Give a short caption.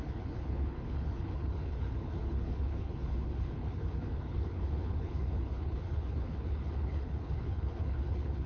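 Interior noise of a Class 166 Turbo diesel multiple unit running at speed: a steady low rumble, as heard inside the passenger saloon.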